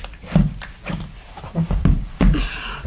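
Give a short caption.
Slime being handled, pressed and slapped by hand, heard as a run of irregular thumps, several of them loud, with soft rustling handling noise between them.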